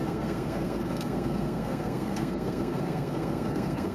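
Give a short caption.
Steady cabin noise of a Boeing 737-500 airliner in descent: the even rush of airflow over the fuselage and its CFM56-3 turbofan engines, with a faint steady whine above it.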